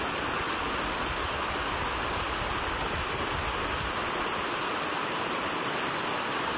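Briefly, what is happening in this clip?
Steady, loud rush of falling water.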